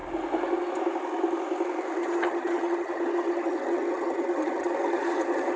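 JCB backhoe loader's diesel engine running steadily while the rear bucket digs into soil, with a few faint clicks.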